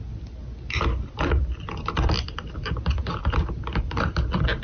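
Small plastic parts clicking and tapping as an action figure is fitted onto its clear plastic display stand. Quiet for about the first second, then a run of irregular small clicks, the sharpest about a second in.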